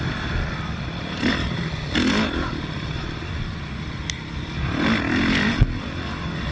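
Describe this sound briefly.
Yamaha YZ450F single-cylinder four-stroke motocross engine revving up and down with the throttle while riding, heard close from a camera mounted on the bike.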